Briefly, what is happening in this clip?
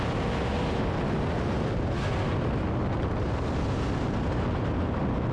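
Engine of a 305 winged dirt sprint car, a 305 cubic-inch V8, running loud and steady at racing speed, heard from inside the cockpit.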